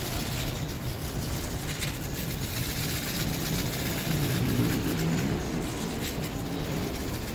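Hand wet-sanding of a cloudy plastic headlight lens with an abrasive disc on a stamper tool: a steady rubbing with a low rumble, louder about halfway through.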